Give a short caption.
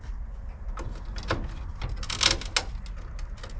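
Scattered sharp clicks and clacks of brittle old plastic grille parts being handled and worked loose by hand.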